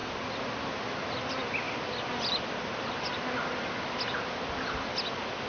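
A swarm of honeybees buzzing: a steady hum of many bees clustered on a bush after swarming.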